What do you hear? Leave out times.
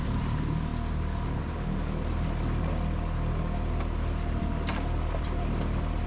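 Outboard motor running steadily with a low hum as the boat motors along.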